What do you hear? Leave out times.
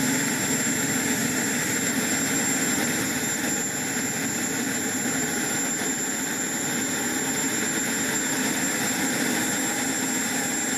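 KingTech K80E model jet turbine running at idle on the ground.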